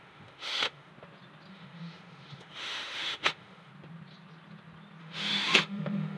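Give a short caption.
Cordless drill driving screws into an electric fan's motor housing in a few short bursts, amid clicks and knocks of metal parts being handled.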